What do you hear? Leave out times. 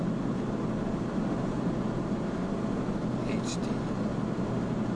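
Steady road and engine noise inside the cabin of a moving 2009 Chevy, with a low hum underneath.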